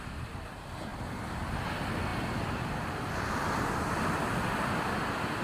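Wind buffeting the microphone over a steady rushing noise that swells in the middle and eases near the end.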